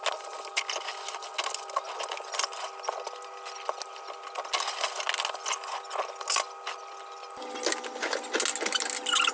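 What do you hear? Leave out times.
Dishes, plates and utensils clinking and knocking against each other and a stainless steel sink as they are scrubbed with a sponge.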